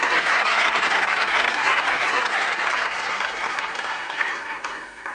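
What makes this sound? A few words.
audience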